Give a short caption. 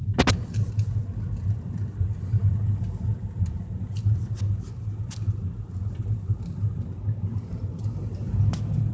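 Vehicle cabin.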